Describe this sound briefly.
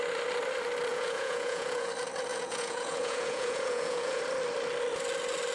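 Craftsman 15-inch slow-speed metal-cutting bandsaw with a bimetal blade sawing through 1/8-inch metal plate: a steady rasping cut with a constant tone running under it.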